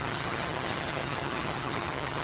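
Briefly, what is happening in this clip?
Freight train of railroad tank cars rolling past, a loud steady rumble of wheels on rail with a low hum.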